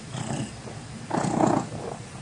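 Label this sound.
cat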